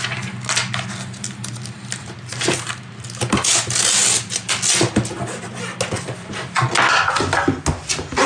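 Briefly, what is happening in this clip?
Drywall taping knife scraping and rubbing across a mesh patch and joint compound on a drywall wall. It makes quick runs of short strokes with brief pauses between them.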